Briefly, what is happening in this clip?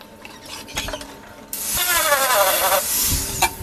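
Plywood panels of a speaker box being handled and fitted, with scattered light knocks and clicks.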